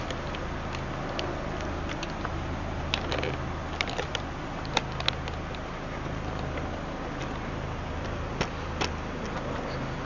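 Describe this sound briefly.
A car engine idling steadily with a low hum.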